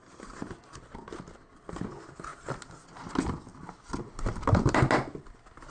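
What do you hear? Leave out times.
Cardboard shipping case being opened by hand: tape and cardboard tearing, flaps rustling, and boxes knocking as they are lifted out and set down.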